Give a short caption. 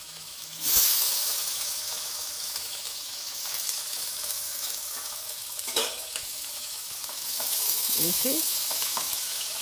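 Chopped onions sizzling in hot oil in a frying pan with a tempering of dried red chillies, garlic and spices, with a spatula stirring them.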